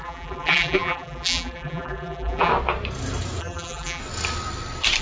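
Sharp clicks and snaps of hand wiring tools: a ratcheting crimper squeezing a blue insulated connector onto a wire, then a self-adjusting wire stripper clamping a red wire, with a short scraping hiss partway through.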